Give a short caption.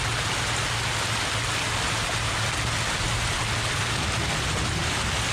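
Heavy, steady rain falling on open water and a thatched roof.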